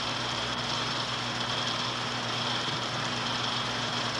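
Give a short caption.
Steady whir of a running film projector, a constant mechanical drone with a hum and a thin high whine that never change.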